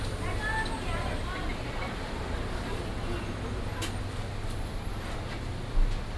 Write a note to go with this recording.
Small traditional market, vendors peddling